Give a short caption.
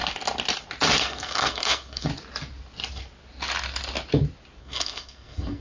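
Clear plastic packaging bag crinkling and rustling in irregular bursts as it is handled and a small plastic figure is pulled out of it, with a few soft knocks as things are set down on the table.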